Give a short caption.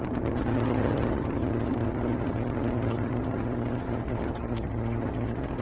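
Aprilia Tuono V4 motorcycle's V4 engine under way, heard loud from the rider's helmet with wind noise.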